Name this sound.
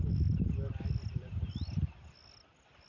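cricket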